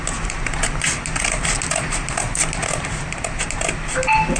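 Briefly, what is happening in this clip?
Foil pouch crinkling and rustling as it is handled and opened over a steel bowl.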